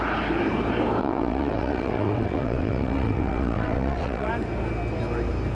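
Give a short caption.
Small jet aircraft passing in flight.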